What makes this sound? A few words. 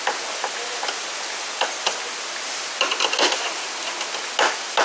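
screwdriver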